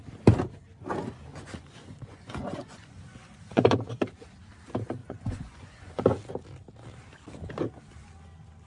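Handling noises inside a car: irregular knocks, clatters and rustles as pine boards and a blanket are laid across the leather back seat, with the loudest knocks at the start and about three and a half and six seconds in.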